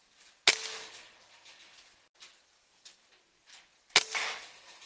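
Two PCP air rifle shots about three and a half seconds apart, each a sharp crack followed by a short ringing tail. A few faint ticks fall between them.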